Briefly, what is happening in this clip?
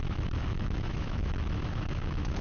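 Loud, steady rumbling and hissing noise from a faulty microphone, heaviest in the low end.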